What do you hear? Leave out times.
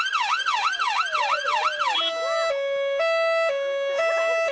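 Emergency-vehicle siren being switched through its tones.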